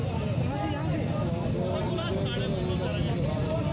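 Crowd of men talking over one another in a street gathering, with a steady low rumble underneath.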